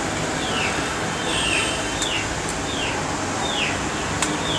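A small bird chirping in the background: a steady run of short, high, falling chirps at an even pace, with a few faint clicks.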